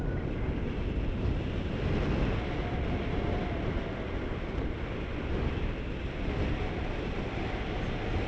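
Wind buffeting the camera's microphone during a tandem paraglider flight: a steady, loud rumble of rushing air.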